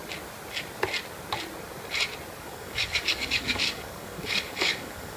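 RC car steering servo whirring in short high-pitched bursts as it is worked from the transmitter, with a quick run of about eight bursts in under a second near the middle. The servo has been converted to a 3-pin plug and is being tested on the car.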